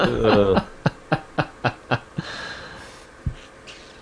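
Laughter: a burst of laughing that trails off into a run of short 'ha' pulses, about four a second, fading out, followed by a breathy exhale. A soft low thump comes near the end.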